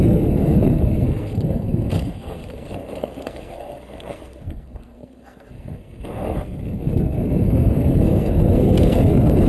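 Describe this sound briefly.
Wind buffeting a helmet-mounted camera microphone while a mountain bike descends a dry dirt trail, with the knobby tyres rolling and the bike rattling over the ground.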